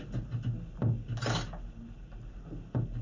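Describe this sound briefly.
Panoramic Mont Blanc gondola cabin rattling in motion: irregular sharp clicks and knocks, about ten of them, over a low steady hum.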